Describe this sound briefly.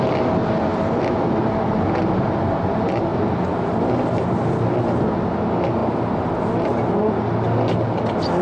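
Cars driving at speed.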